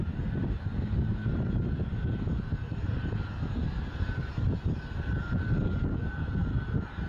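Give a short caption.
BAC Jet Provost's Viper turbojet running as the jet taxies, a steady high whine over a low rumble.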